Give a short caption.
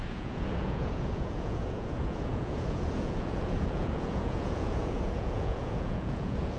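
Wind buffeting the microphone: a steady, rough rushing noise, heaviest in the low end, with no distinct events.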